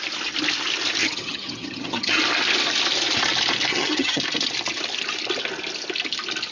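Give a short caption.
Drum drain auger working in a clogged kitchen sink drain pipe: the snake cable spinning and scraping inside the pipe with a continuous whirring rasp.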